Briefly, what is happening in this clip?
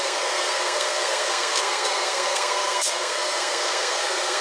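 Electric welding arc burning on thin sheet steel: a steady crackling hiss with scattered sharp pops.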